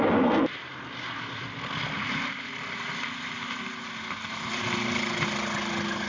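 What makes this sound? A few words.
aircraft engine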